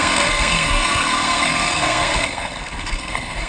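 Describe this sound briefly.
Dirt bike engine being ridden hard on a rough wooded trail, its pitch repeatedly rising and falling as the throttle opens and closes.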